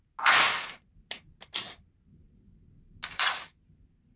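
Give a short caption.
Small tools and parts being handled and set down on a wooden table: a string of sharp clicks and clacks.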